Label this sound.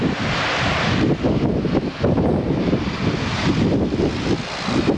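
wind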